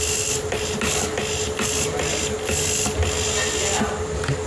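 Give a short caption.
Hitec HS-311 standard hobby servo panning a webcam in several short spurts under joystick control, each move a faint high whirring buzz that starts with a click.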